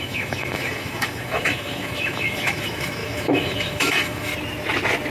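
Potato being cut into sticks on a bonti blade: scattered small clicks, with two louder clicks about three and three and a half seconds in as the cut sticks drop into a steel bowl of water. Faint bird chirps behind.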